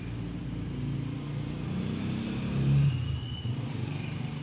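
A motor vehicle passing by: a low engine sound that grows to its loudest about three seconds in and then fades.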